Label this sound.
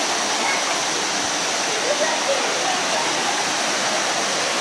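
waterfall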